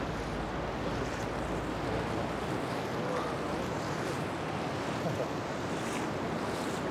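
Steady rush of river water flowing over shallow rapids.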